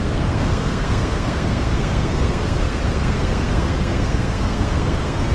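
A large waterfall in flood, a broad, muddy river pouring over rock ledges, giving a steady, unbroken rush of falling water.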